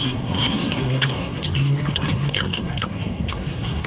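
Two people chewing crispy seasoned Taco Bell Nacho Fries with their mouths close to the microphone. Bites and crunches come as many short, irregular clicks.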